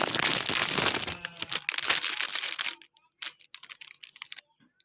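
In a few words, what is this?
plastic packaging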